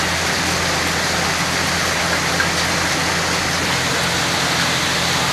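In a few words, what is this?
rain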